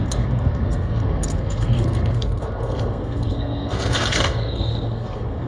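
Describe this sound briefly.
A hand mixing rice with curry on a steel plate: quiet scraping and squishing of fingers against rice and metal, with scattered short clicks.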